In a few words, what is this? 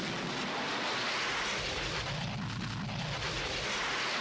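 jet engine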